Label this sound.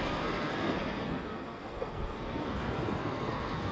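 ocean waves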